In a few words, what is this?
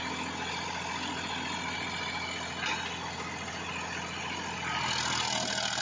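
tractor engine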